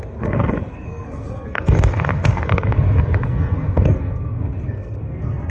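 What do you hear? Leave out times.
Aerial fireworks bursting overhead: a run of sharp bangs and pops.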